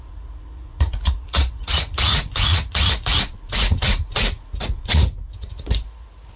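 Cordless drill/driver driving a screw through a wooden rack into the wall, in a rapid series of short rattling bursts, about three a second, for about five seconds.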